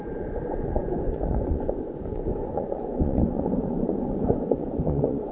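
Muffled low rumble of sea water with small scattered clicks and ticks, picked up by a camera held under the surface in shallow water.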